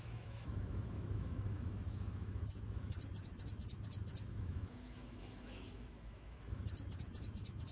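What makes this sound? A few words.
flowerpecker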